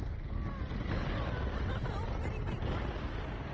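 Wind buffeting the onboard camera microphone of a swinging SlingShot ride capsule: a steady, heavy low rumble.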